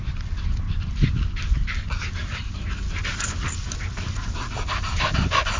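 Dogs panting close by as they run through long grass, with quick rustling strokes that thicken from about one and a half seconds in, over a steady low rumble.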